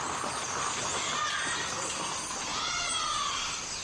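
A horse neighing twice: a short call about a second in, then a longer one that rises and falls near the three-second mark.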